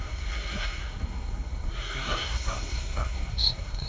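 A steady low wind rumble on the microphone, with faint distant calls and chirps. Near the end comes one short, sharp, high-pitched whistle blast, the loudest sound here, from a dog-training whistle.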